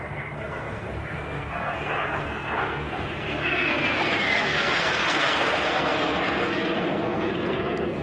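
Fouga Magister jet trainer's twin Turbomeca Marboré turbojets running at display power as the jet flies past, a loud rushing roar with a high whine. The whine rises a little, then falls steeply about four to six seconds in as the aircraft passes, and the sound grows louder.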